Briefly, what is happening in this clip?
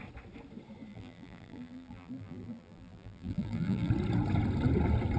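Scuba regulator breathing heard underwater.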